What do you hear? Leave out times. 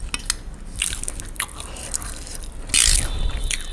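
Close-miked eating: two people chewing and biting into masala instant noodles, boiled eggs and fried cauliflower pakoda, with irregular wet smacks and crunches and a few louder bites.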